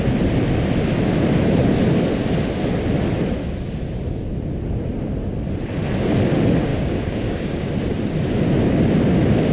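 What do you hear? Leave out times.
Ocean surf: waves breaking and washing in.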